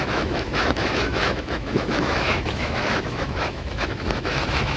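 Light rain: an irregular patter of small ticks over a steady wet hiss.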